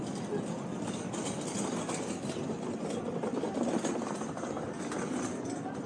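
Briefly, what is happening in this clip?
Busy pedestrian street: people's voices.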